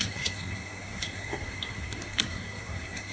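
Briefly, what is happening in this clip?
Sparse small clicks of boiled green mussel shells being handled and pried open by hand, over a steady low hum.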